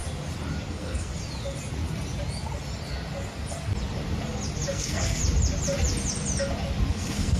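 Wind buffeting the microphone with a low rumble, gusting hardest near the end, while small birds chirp. About halfway through, a bird sings a fast run of about ten short, high, falling notes.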